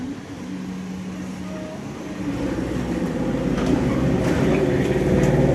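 Motor vehicle engine running, getting louder over the second half as it comes closer.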